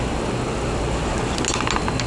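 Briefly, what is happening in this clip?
Sharp clicks and small knocks of hands handling a mini-ITX PC case and its parts, over a steady low hum.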